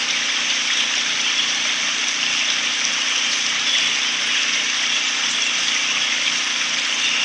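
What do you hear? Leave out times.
Steady rushing of a flowing stream.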